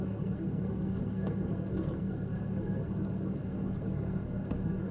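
Steady low hum of a Chevrolet's engine and road noise heard from inside the cabin while driving slowly, with a few faint clicks.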